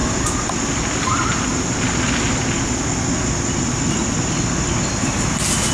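Outdoor ambience with a steady, high-pitched insect drone, a few faint clicks and chirps, and a short burst of rustling near the end.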